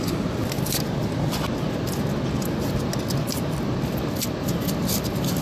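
Dry onion skin crackling and snapping as it is peeled and cut away with a small knife: a handful of sharp, crisp clicks at irregular intervals over a steady low background noise.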